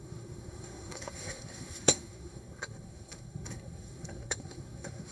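Wood fire crackling in a tent stove: scattered sharp ticks and pops over a low steady hiss, with one loud pop about two seconds in and another, smaller one near the middle.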